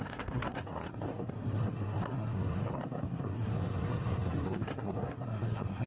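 Wind buffeting the microphone on a fast ferry's open deck, over a steady low drone from the ship and the rush of its wake. The sound cuts out for an instant near the end.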